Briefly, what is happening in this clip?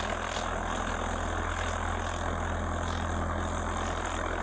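Piper Archer light aircraft's four-cylinder piston engine and propeller running steadily at low power while taxiing.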